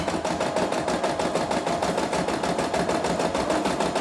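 CNY E960 computerized embroidery machine stitching, its needle running in a steady, even rhythm of rapid stitches.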